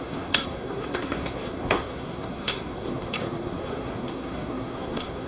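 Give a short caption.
People chewing and biting into food such as a burger.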